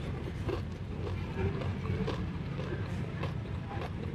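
Close-up chewing of fried tofu wrapped in perilla leaves, with scattered short mouth clicks, over a steady low rumble.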